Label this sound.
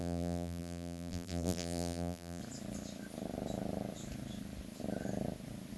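cat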